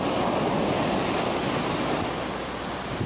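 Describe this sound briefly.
Storm surf at high tide: heavy waves breaking on a rock revetment and beach in a continuous wash that swells as sets crash in, with wind on the microphone.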